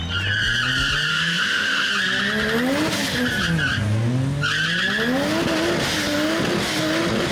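Muscle car doing a burnout: the engine revs climb, fall about three and a half seconds in and climb again, then rise and fall in short bursts at high revs, while the spinning rear tyres give a high, steady screech that drops out for a moment about three and a half seconds in and comes back.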